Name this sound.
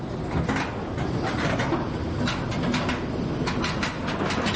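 roller coaster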